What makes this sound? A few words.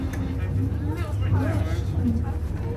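bus engine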